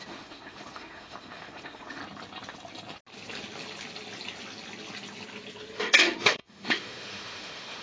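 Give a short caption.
Pork curry bubbling and sizzling in a metal kadai as its liquid boils down.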